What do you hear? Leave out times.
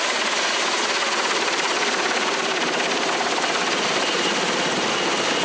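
Sikorsky VH-60 'Whitetop' Black Hawk helicopter flying low overhead, its rotor and twin turbine engines making a loud, steady noise.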